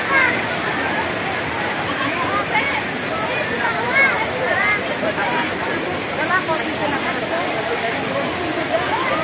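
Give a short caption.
Many people talking and calling out at once over the steady rush of falling hot-spring water at a crowded bathing pool.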